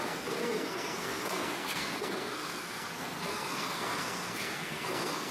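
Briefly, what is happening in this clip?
Several 2WD radio-controlled short course trucks racing on a dirt track: a steady din of their motors and tyres on the dirt.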